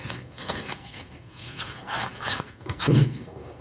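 Trading cards being handled and slid over a playmat: faint, scattered rustles and light taps.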